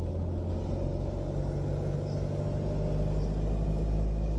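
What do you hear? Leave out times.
A car driving, heard from inside the cabin: steady engine and road noise.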